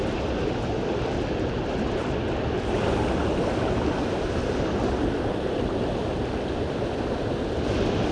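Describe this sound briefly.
Mountain stream water rushing steadily.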